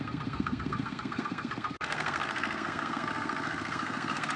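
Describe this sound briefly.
Single-cylinder diesel engines of two-wheel walking tractors (power tillers) running while they pull trailers of rice sacks.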